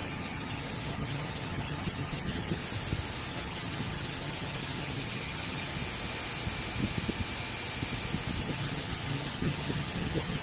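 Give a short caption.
Steady, continuous high-pitched trilling of a night insect chorus, crickets.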